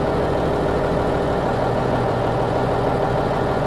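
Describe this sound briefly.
Military 5-ton truck's diesel engine idling steadily.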